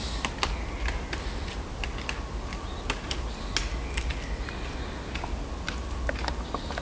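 Woodpecker tapping and picking at bark while foraging: irregular sharp taps, about two or three a second, with faint woodland birdsong behind.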